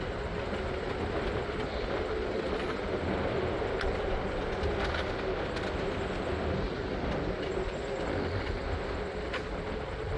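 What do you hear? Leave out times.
Train car running along the track.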